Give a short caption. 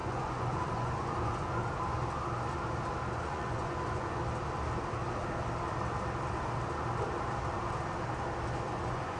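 Emergency vehicle siren wailing.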